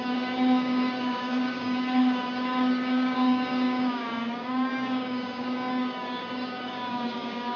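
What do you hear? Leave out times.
Tower crane's electric drive whining at a steady pitch as the crane slews, with a few brief dips.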